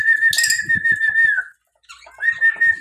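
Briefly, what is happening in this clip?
Caged small pet parrots calling.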